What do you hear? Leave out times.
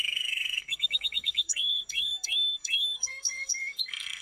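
Domestic canary singing.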